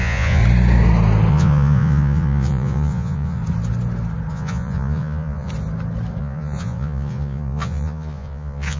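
A car passing on the road, loudest about half a second in and slowly fading as it goes away. Footsteps on the pavement tick now and then.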